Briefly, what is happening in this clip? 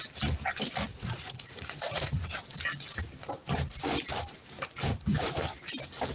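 Sticky pulque bread dough being kneaded and worked by hand, giving irregular soft slaps and squelches.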